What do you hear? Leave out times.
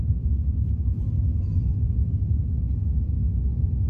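Steady low rumble inside an airliner's cabin as it taxis on the ground: engine noise and the wheels rolling, heard through the fuselage.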